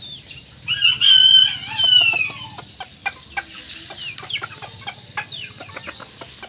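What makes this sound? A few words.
chicken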